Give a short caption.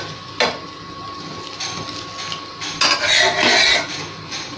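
A steel spatula scrapes and knocks against a nonstick frying pan as a folded egg omelette is pressed and turned.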